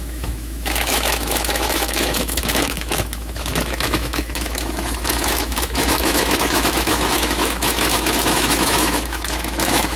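A bag of penne pasta crinkling and rustling as it is handled, starting about half a second in and going on continuously.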